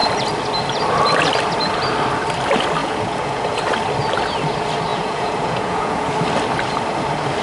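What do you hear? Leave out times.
River water sloshing and splashing around legs in chest waders as a person wades through a shallow current, over the river's steady flow.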